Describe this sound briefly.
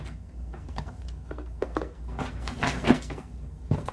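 A tote bag rustling and being handled as gear is packed into it: scattered clicks and knocks.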